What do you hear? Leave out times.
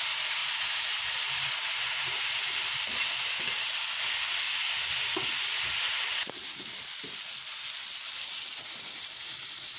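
Sliced bitter melon and beaten egg sizzling in hot oil in a wok as they are stirred.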